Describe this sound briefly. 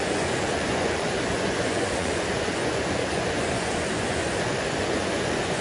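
River rushing over rocks in whitewater rapids: a steady, unbroken roar of fast-moving water.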